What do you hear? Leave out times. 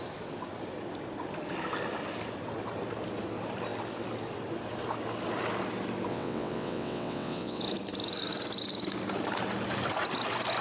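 Gentle sea water lapping at the shore, with a faint steady low hum underneath.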